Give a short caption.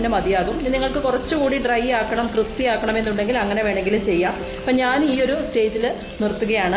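Marinated chicken pieces sizzling as they fry in butter in a pan, turned now and then with a spatula. A person's voice talks over it almost throughout and is the loudest sound.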